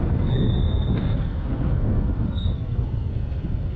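Wind buffeting the microphone over a motorbike's engine and road noise while riding, with two high-pitched squeals, the first about a second long and the second brief, near the middle.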